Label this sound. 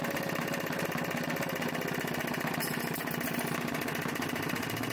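model diesel engine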